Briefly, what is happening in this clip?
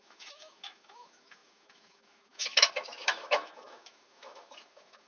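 Metal clinking, ticking and rattling from an engine crane's chain and lifting gear as a hanging Ford flathead V8 block is swung and lowered into a car chassis.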